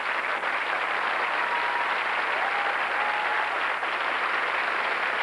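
Studio audience applauding steadily, with two faint short held notes about one and a half and two and a half seconds in.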